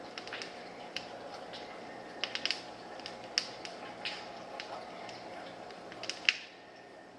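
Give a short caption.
A dozen or so sharp ticks and clicks at irregular intervals over a steady faint hum.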